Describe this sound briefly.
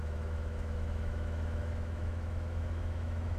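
A 1977 Mercedes 206D van's four-cylinder diesel engine running steadily under way, heard from inside the cab with a strong low drone and road noise.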